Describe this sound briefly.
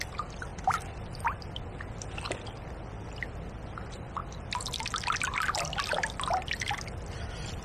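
Water dripping and small splashes from a landing net held in a river margin as a chub is released.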